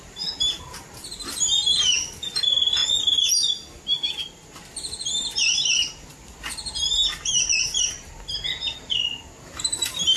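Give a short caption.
Babblers calling in a rapid chatter of short, harsh calls, one after another, as adults feed their caged chicks.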